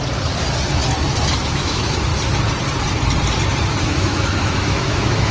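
Steady low outdoor rumble of background noise, with no distinct events standing out.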